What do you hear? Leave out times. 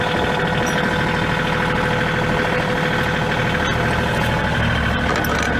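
Kioti compact tractor's diesel engine running steadily, its loudness and pitch shifting a few times.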